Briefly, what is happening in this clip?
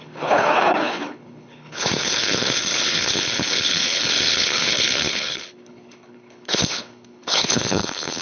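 MIG welder arc on steel square tubing: a short burst.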